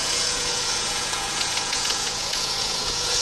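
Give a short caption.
An engine running steadily under a constant hiss, with a few sharp cracks and snaps from the wrecked car's body and broken windscreen as it is cut open for a rescue.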